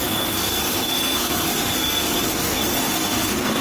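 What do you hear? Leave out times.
CNC vertical machining center running with a steady mechanical hum and hiss while its axes are jogged from the handwheel pendant.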